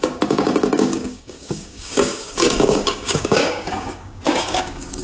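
Hard plastic unicorn-shaped case handled up close: fingernails tap and click on it in two quick runs, followed by a single sharper click about four seconds in.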